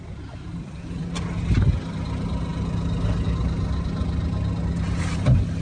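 2014 Ford Escape SE's engine idling with a steady low hum, heard from inside the cabin. There is a dull thump about one and a half seconds in and a sharper one near the end.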